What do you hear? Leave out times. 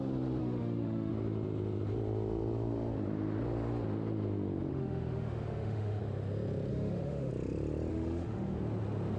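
YCF SM F160 pit bike's single-cylinder four-stroke engine, revving up and dropping off over and over as the bike accelerates out of each bend and shuts off into the next around a tight track.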